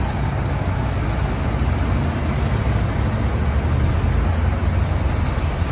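Steady low rumble of a stopped diesel semi truck idling close by, with traffic noise.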